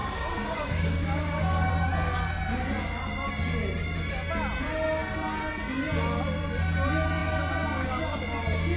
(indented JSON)
{
  "title": "National Taiwan Museum, Taipei City - Traditional temple festivals",
  "date": "2013-11-16 12:15:00",
  "description": "Traditional temple festivals, Ceremony to greet the gods to enter the venue, Binaural recordings, Zoom H6+ Soundman OKM II",
  "latitude": "25.04",
  "longitude": "121.52",
  "altitude": "21",
  "timezone": "Asia/Taipei"
}